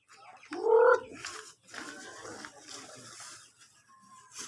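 A young chicken gives one loud squawk about a second in, followed by softer rustling and faint calls.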